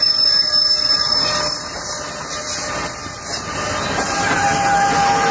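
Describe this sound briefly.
New Jersey Transit Multilevel bi-level passenger coaches rolling past, their wheels running on the rails with a steady rushing noise. Faint whining tones sound over it.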